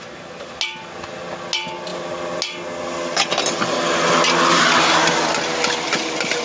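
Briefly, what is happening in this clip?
A few separate sharp clinks of glass and metal.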